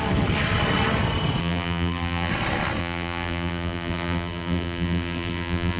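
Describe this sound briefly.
Outrage Fusion 50 radio-controlled model helicopter flying, its engine and rotor giving a steady drone.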